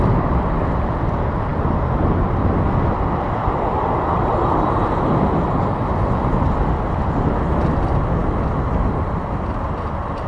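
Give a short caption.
Wind rushing over the microphone of a bicycle-mounted action camera, mixed with street traffic: cars and a city bus running alongside.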